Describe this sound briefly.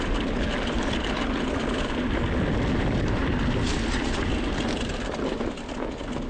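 Mountain bike rolling fast down a dirt singletrack: a steady rush of tyre noise over dirt and loose stones, with frequent knocks and rattles from the bike over bumps.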